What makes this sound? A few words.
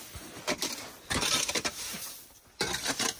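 shovel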